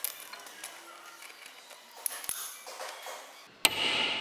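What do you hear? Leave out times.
A hammer striking a centre punch on a metal cylinder held in a vise.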